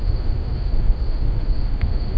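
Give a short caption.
A steady insect chorus, a constant high buzz, over a loud low rumble that rises and falls.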